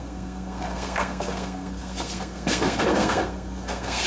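Soft handling noises from a carded action figure: its cardboard backing and plastic blister rustling and tapping as it is turned over and taken away, with a small click about a second in and a louder rustle around three seconds in. A steady low hum sits under it.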